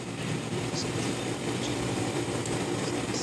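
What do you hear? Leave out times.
A low, steady engine hum that grows gradually louder.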